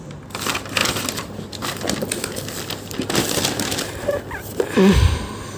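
Paper pages of a spiral-bound notebook being turned, crackling and rustling, with a low thump a little after four and a half seconds in as the page settles.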